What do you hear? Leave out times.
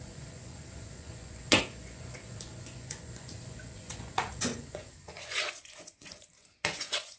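Bulgur mixed by hand with tomato and pepper paste in a metal bowl.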